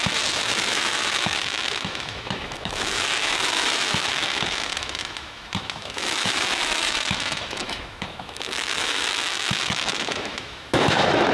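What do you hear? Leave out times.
Fireworks battery firing shot after shot.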